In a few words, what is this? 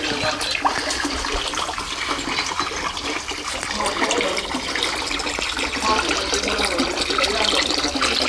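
water trickle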